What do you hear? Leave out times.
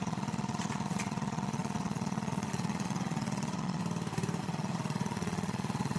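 Riding lawn mower's engine idling steadily, with a few light clicks.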